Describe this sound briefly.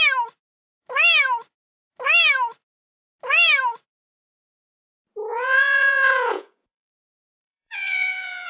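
Recorded domestic cat meows played back from a cat-sound app.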